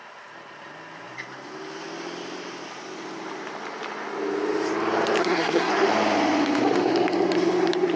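Cars driving over a railroad grade crossing, their engine and tyre noise growing louder as they pass close in the second half, with scattered sharp clicks.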